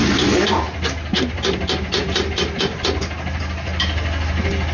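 Quick irregular metal clicks and taps from hand work on a Hino truck's inline diesel injection pump, thinning out after about three seconds, over a steady low hum.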